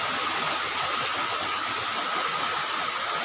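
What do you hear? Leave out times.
Heavy rain and fast-flowing muddy floodwater rushing through a garden, making a steady, even rushing noise.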